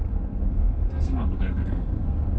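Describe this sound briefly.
Steady low road and tyre rumble inside the cabin of a Mercedes-Benz EQC 400 electric SUV on the move, with no engine sound.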